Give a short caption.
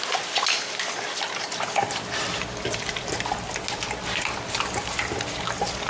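Two dogs eating from bowls on the floor.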